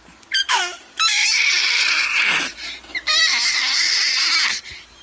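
Baby squealing: two long high-pitched squeals, with a short one before them and another starting near the end.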